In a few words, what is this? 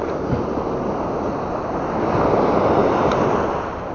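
ocean waves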